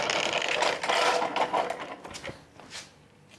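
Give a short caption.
Overhead electric hoist motor running in short bursts as its pendant buttons are pressed, moving a heavy hanging wheel hub.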